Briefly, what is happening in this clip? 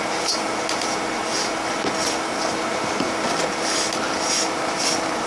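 A bristle brush stroked repeatedly through a kitten's fur: a run of soft swishes, with a couple of sharp clicks.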